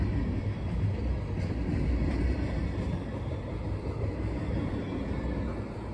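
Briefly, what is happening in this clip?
Freight train tank cars rolling past: a steady low rumble of steel wheels on the rails.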